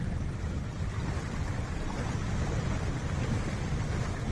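Steady wind buffeting the microphone aboard a sailboat under way, a dense low rumble with the wash of water beneath it.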